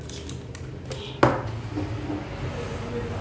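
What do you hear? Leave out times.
Paper gift bag and cardboard watch box being handled on a wooden desk: light rustles and small taps.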